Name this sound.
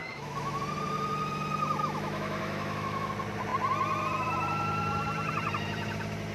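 screaming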